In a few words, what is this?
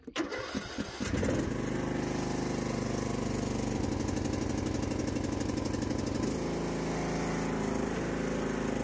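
lawn tractor engine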